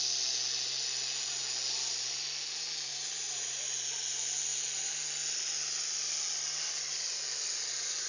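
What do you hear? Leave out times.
Turbocharged diesel Super Farm pulling tractor at full throttle while dragging a pulling sled: a loud, steady engine note with a high whine over it, the pitch wavering only slightly.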